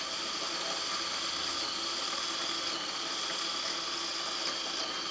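Countertop electric food processor running steadily, its blade churning a thick, sticky banana-and-almond paste.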